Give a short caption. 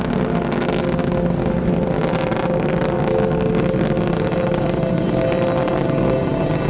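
Antares rocket's first-stage engines heard from miles away during liftoff and ascent: a loud, continuous rumbling roar with crackle running through it.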